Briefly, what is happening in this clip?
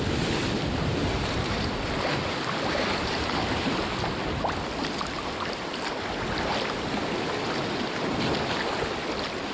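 Sea water sloshing and splashing around a sea kayak's hull and against rock walls, with wind buffeting the microphone.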